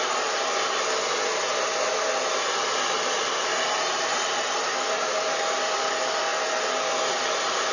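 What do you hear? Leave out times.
Handheld hair dryer running steadily, blowing on wet hair: a loud, even rush of air with a constant whine.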